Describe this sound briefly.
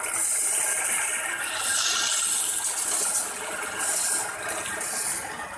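Electric coffee grinding machine running while coffee beans are fed into its steel hopper: a steady mechanical grinding and rattling of beans being crushed. It grows louder in several stretches as more beans go in.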